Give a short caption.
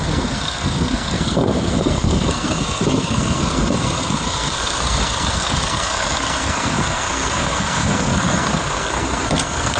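Scania G490 tractor unit's diesel engine idling steadily.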